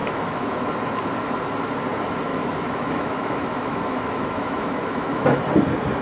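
R62A subway train running on elevated track, heard from inside the lead car: steady rolling noise of wheels on rail, with two louder clunks close together about five and a half seconds in.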